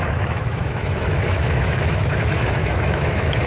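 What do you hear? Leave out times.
Pomfret simmering in chili sauce in a frying pan over a wood fire: a steady bubbling sizzle with small crackles.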